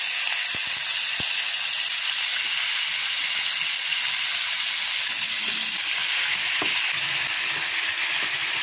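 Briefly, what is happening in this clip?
Fish steaks sizzling in hot oil in a frying pan, a steady hiss throughout with a few faint clicks.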